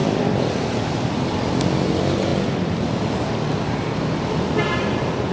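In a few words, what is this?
vehicle engine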